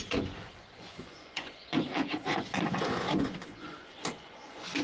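Hand pop-rivet pliers being worked on a blind rivet: sharp metallic clicks as the handles are squeezed and released. There are three near the start, a quick run of them in the middle with the loudest about three seconds in, then two more single clicks.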